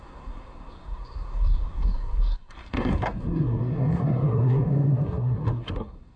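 A few short bird chirps, then a loud sharp mechanical clunk about two and a half seconds in, followed by a steady low rumble with scattered clicks that fades out about half a second before the end.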